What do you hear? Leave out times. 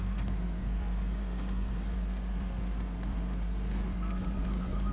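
Steady low rumble of heavy construction machinery engines, with scattered knocks and clanks.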